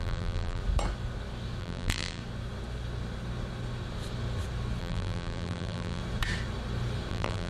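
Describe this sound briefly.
Cleaver mincing garlic on a thick wooden chopping block.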